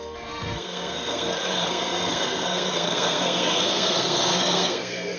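Jeweller's gas torch flame blowing with a steady hiss over a silver ring whose seam is being soldered. The hiss eases about five seconds in.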